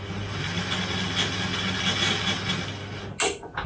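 Hornby model locomotive's small electric motor running on the track with a steady low hum and whirr, cutting out a little over three seconds in, followed by a few sharp clicks. The locomotive is stalling and will not keep going even with a push.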